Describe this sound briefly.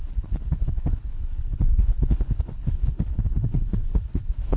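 Two fluffy fur pom-poms rubbed and squeezed directly against a condenser microphone's grille.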